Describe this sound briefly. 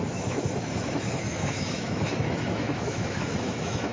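Passenger train coaches running past at speed, a steady noise of steel wheels on the rails.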